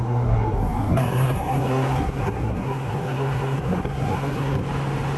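A moving car's engine and road noise, a steady hum under a rushing noise.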